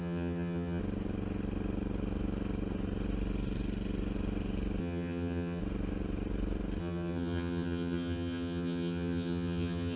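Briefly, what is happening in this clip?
12 hp Briggs & Stratton engine on a Snapper rear-engine mower running steadily under load as the mower pushes snow with a front plow blade.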